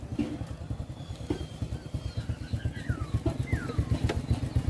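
Small engine running with a rapid, even low putter that grows steadily louder.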